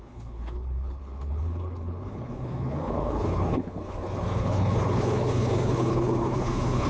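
Boat's outboard motor throttled up hard from idle, its engine note rising and growing louder as the hull climbs onto plane, then running loud and steady at speed. A single sharp knock comes a little past halfway through.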